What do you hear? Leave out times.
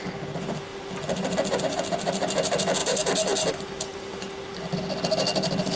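Small metal tools and parts clinking and knocking on a workbench.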